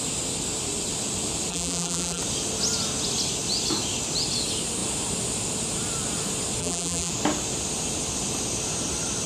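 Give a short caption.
Steady high-pitched drone of a summer cicada chorus.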